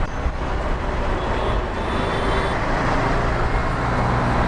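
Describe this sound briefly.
2024 KTM 390 Duke cruising steadily in sixth gear at about 55 km/h, its single-cylinder engine running under a loud, steady rush of wind and road noise heard from the rider's position.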